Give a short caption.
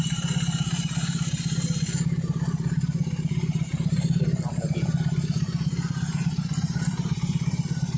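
BMW R18 First Edition's 1800 cc boxer twin idling steadily through handmade custom slip-on mufflers.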